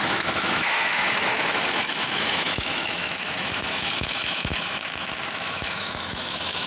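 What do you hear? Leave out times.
Two welding arcs burning at once on a steel beam.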